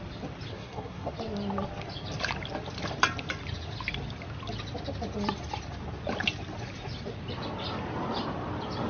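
Vegetables being washed by hand in a steel bowl of water: splashing, dripping and small knocks of produce against the bowl, with a watery hiss building near the end. A few short clucking calls sound in the background.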